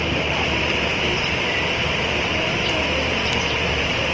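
Steady high-pitched background hiss, with two faint light clicks about three seconds in.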